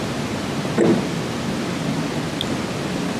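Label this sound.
keyboard typing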